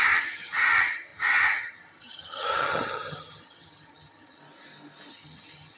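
A bird giving three short, harsh calls in quick succession, about two-thirds of a second apart, followed about a second later by a softer, longer sound.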